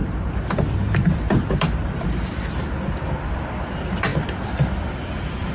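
Scattered metallic clicks and knocks of locking hose clamp pliers working a spring hose clamp on a coolant reservoir hose, the two sharpest clicks close together near the end, over a low steady hum.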